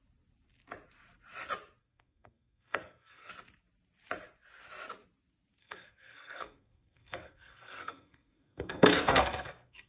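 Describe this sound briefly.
Metal scissors snipping through green beaded foam clay.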